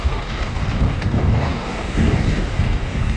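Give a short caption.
Mountain bike riding fast down a dirt flow trail: wind buffeting the microphone over a steady rumble of the tyres, with frequent short knocks and rattles from the bike over bumps.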